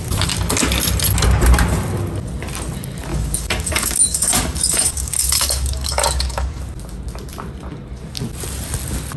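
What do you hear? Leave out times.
A cardboard shipping box being opened by hand: packing tape cut with scissors and cardboard flaps torn and crinkled, in irregular rustles and sharp clicks.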